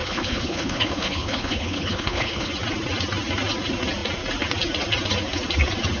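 Creamy carbonara sauce simmering in a frying pan: faint, steady bubbling with many small pops.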